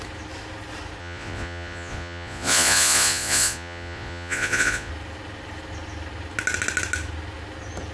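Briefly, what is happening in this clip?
Hard plastic toy kitchen pieces clattering as they are handled and set down on a table.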